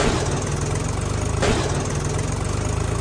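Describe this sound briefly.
Heavy vehicle engine running steadily.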